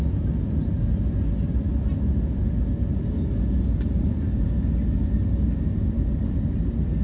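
Airliner cabin noise inside an Airbus A320neo while taxiing: a steady low rumble from the engines at taxi power and the rolling gear. A single light click sounds about three and a half seconds in.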